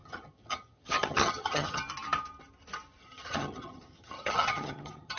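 Loose rusty metal parts clanking and clinking against each other as they are shifted by hand in a junk pile; a few knocks ring briefly.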